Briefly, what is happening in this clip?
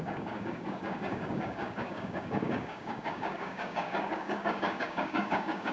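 Great Western Railway steam locomotive hauling a train of coaches, approaching and passing close by with a steady rhythmic beat.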